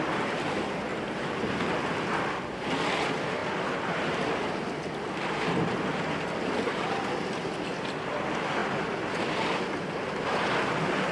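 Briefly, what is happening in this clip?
Steady rushing and rubbing noise from a camera microphone carried in a jacket pocket, the jacket fabric brushing over the mic as the wearer walks.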